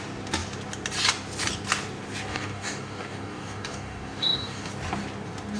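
Silicone spatula spreading and smoothing a thick pistachio filling in a puff-pastry-lined tart tin: a series of short, soft scraping strokes, most of them in the first half. A brief high beep sounds just before four and a half seconds in.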